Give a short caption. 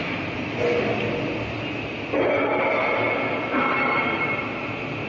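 A six-colour flexographic printing press with its die-cutting unit and conveyor running steadily: a continuous mechanical machine noise with a steady higher-pitched band, and louder surges a few times.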